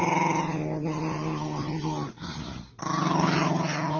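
A small dog growling in two long, steady stretches, with a short break a little past two seconds in.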